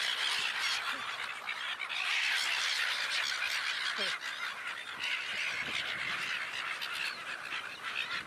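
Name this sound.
seagull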